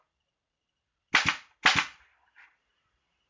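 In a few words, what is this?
staple gun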